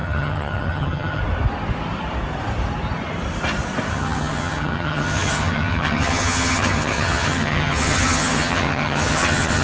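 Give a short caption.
TTC subway train running past on its tracks, wheels clicking over the rail joints with brief high wheel squeals, the rumble growing steadily louder.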